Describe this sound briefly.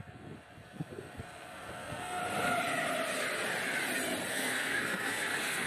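PKP EP07 electric locomotive hauling an Intercity express passes at speed.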